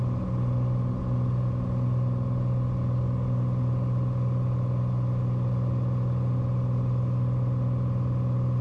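Cessna Turbo 182 Skylane's turbocharged six-cylinder Lycoming engine and propeller at climb power just after takeoff, a steady, even drone heard inside the cockpit.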